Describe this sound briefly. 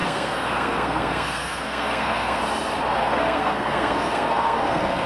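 Road traffic noise: cars driving past on a highway, a steady rush of engine and tyre sound.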